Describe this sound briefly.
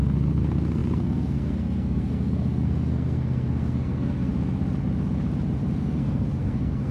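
Harley-Davidson V-twin motorcycle engine running steadily at low revs.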